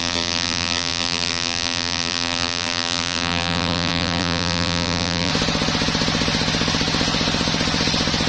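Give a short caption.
Sawmill circular saw running steadily with a droning motor hum while it rips a teak log, sawdust spraying.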